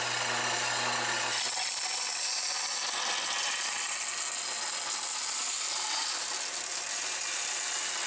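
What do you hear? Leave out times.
Small vertical bandsaw with a 1/2-inch blade cutting a curve through a metal plate.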